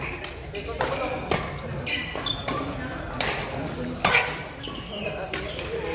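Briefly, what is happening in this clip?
Badminton rackets striking a shuttlecock in a rally.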